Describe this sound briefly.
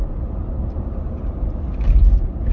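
Car driving on a road, heard from inside the cabin: a steady low rumble of tyre and engine noise.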